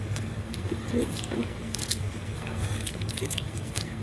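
A dog licking and biting at dental floss in its mouth: a scattering of faint mouth clicks and smacks.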